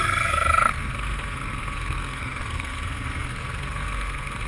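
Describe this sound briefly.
Off-road motorbike engine running under way on a dirt track, heard from a helmet-mounted camera.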